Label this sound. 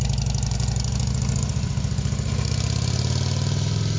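motorcycle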